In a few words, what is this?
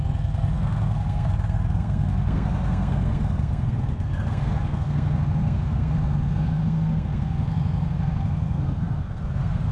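motorcycle engine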